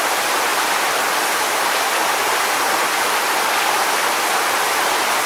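Waterfall: a steady, unbroken rush of falling and splashing water.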